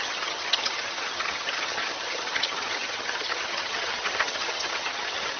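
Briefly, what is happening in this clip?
Steady rain falling, an even hiss with scattered sharper drop ticks.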